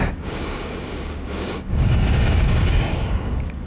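A woman breathing slowly while holding a lunge pose, with a low, soft breath about two seconds in.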